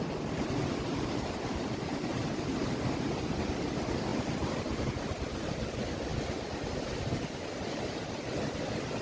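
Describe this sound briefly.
Steady rushing noise of wind buffeting the microphone, over the sound of the Meuse flowing through the weir.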